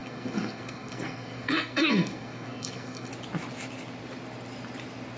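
A person clears their throat in two quick bursts about one and a half seconds in, the second falling in pitch, with faint mouth clicks from chewing around it.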